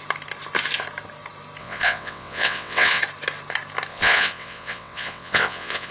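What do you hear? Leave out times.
Plastic body shell of a Hornby Class 47 OO gauge model locomotive being prised off its chassis by hand: irregular sharp clicks and light scraping as the plastic clips are worked loose and the shell is turned over in the hands.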